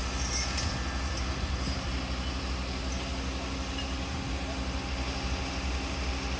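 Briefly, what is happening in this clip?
Fire truck diesel engine running steadily at a fast idle: a loud low drone with a steady hum.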